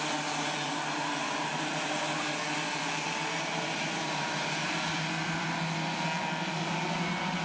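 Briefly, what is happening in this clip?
A pack of Raket two-stroke racing kart engines running together, a steady, loud drone of several engines at once. Their pitches shift slightly as the karts go through the corners.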